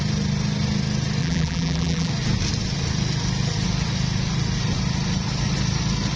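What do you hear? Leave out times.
Vehicle engine running steadily at a constant speed with road and wind noise, heard from inside the moving vehicle.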